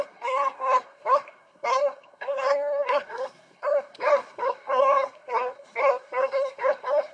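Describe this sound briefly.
Beagle hound baying on a scent trail: a rapid string of short, ringing yelps mixed with a few longer drawn-out notes.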